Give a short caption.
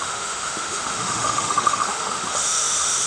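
Scuba diver breathing through a regulator underwater.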